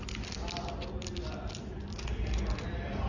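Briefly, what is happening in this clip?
Unboxing handling noises: cardboard packaging scraping and tapping on a tabletop, with plastic wrapping crinkling, as a dive watch's box parts and charging cable are taken out. The sounds come as irregular short scrapes, taps and rustles.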